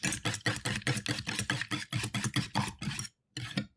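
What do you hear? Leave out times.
Wire whisk beating two raw eggs in an enamel metal bowl: rapid strokes of the wires clicking against the bowl, stopping briefly a few times.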